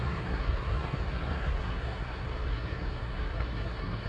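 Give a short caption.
Honda Click i scooter's single-cylinder engine running under way, over a steady rush of noise.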